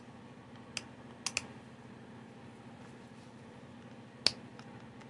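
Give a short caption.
Stone Clovis point being pressure-flaked against a leather pad.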